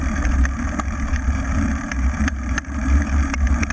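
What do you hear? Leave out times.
Wind buffeting and rumble on a camera mounted on an off-road bike riding a bumpy grass-and-dirt track. The noise is heavy and choppy, rising and falling with the bumps, with no clear engine note rising or falling in pitch.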